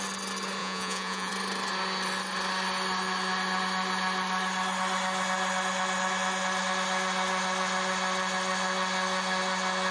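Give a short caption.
Ridgid 18-volt orbital sander switched on.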